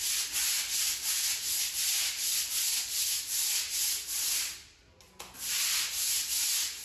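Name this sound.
broom scrubbing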